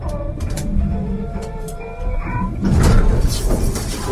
St. Luke's Hospital, Milwaukee, WI, USA - elevator
25 September 2016, ~12:00